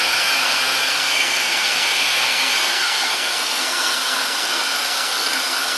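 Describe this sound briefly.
Shark Rotator Powered Lift-Away canister vacuum running steadily and loudly with a motorized floor powerhead attached.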